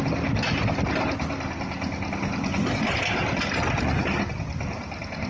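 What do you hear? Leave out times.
Diesel engines of two Komatsu hydraulic excavators running under working load while they dig rock.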